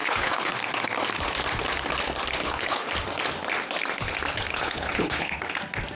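An audience of students clapping: steady, dense applause.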